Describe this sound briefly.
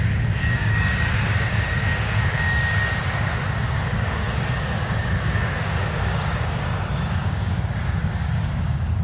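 Boeing 737-800's CFM56-7B turbofans at takeoff thrust on the takeoff roll: a deep rumble under a steady high fan whine.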